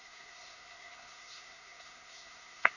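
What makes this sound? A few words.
bird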